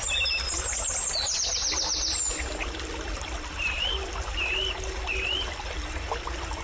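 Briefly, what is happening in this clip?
Forest birdsong.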